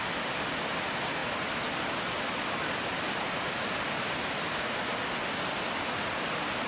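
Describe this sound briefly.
Whitewater rapids rushing: a loud, steady, unchanging hiss of fast water.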